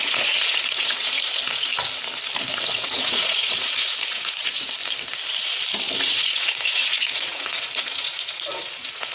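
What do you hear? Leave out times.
Katla fish steaks sizzling and crackling in hot mustard oil in a kadai, with a steel spatula clicking against the pan as the fried pieces are lifted out.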